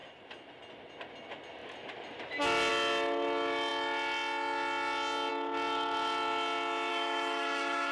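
An approaching freight train rumbles, its wheels clicking over the rail joints. About two and a half seconds in, the diesel locomotive's air horn sounds a loud, steady chord. It breaks briefly about three seconds later and sounds again.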